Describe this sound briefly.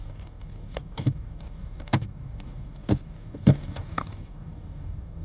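Small plastic craft pieces being handled: a run of sharp clicks and taps.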